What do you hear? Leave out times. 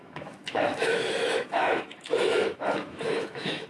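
Close-miked mouth sounds of someone chewing a meal of rice and fish curry: wet smacks and clicks coming irregularly.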